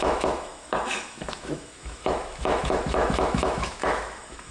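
Chef's knife slicing a cucumber into strips on a wooden cutting board: a run of sharp knocks as the blade meets the board, uneven in rhythm and coming faster in the second half.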